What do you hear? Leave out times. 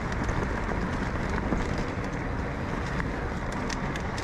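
Mountain bike riding along a dirt trail: a steady rush of wind and tyre noise, with many small scattered clicks and rattles.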